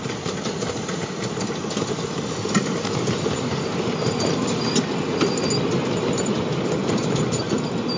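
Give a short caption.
10¼-inch gauge miniature railway train passing close by.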